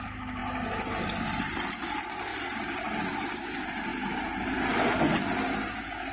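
Kubota skid steer loader's replacement diesel engine running steadily under working load, with dirt and rubble spilling and clattering out of the raised bucket. The sound swells briefly about four and a half seconds in.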